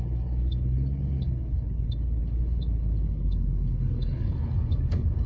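Car engine and road rumble heard from inside a moving car, with the turn indicator ticking steadily, about three ticks every two seconds. A single sharp click comes about four and a half seconds in.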